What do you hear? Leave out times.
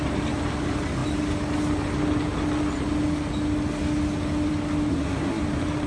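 Profile sanding machine running: its row of motor-driven sanding heads with abrasive strips spinning, giving a steady machine drone with a constant hum.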